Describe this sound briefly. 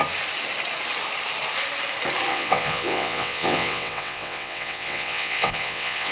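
Food sizzling in a frying pan.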